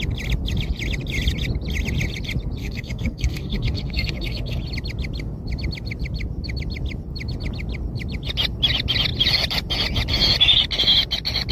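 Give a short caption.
Kingfisher nestlings calling in the nest burrow.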